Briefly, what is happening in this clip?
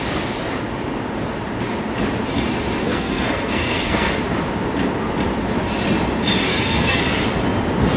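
EP20 electric locomotive rolling slowly along the platform track.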